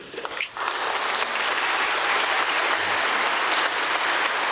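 Congregation applauding, with a few scattered claps in the first second, then swelling into steady applause.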